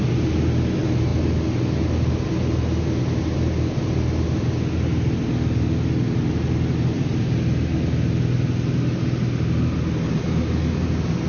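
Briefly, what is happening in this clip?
Steady, even-pitched drone of a twin-engine propeller airplane's engines and propellers in cruise, heard from inside the cabin.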